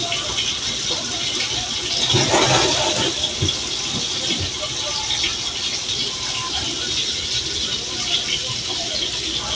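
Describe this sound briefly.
Steady crackling sizzle of food frying in a skillet on an electric stove.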